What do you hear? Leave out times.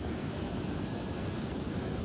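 Steady rush of wind and engine noise inside a transport aircraft's cargo hold, flying with its rear ramp open.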